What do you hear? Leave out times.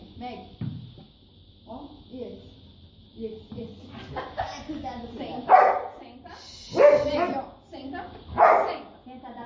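A dog barking a few times in play for a toy ball.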